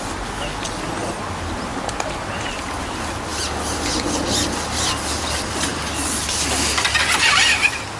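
Light rubbing, scraping and small clicks from a long carbon fishing pole being handled on the bank, with a short flurry of louder, higher scratchy sounds near the end.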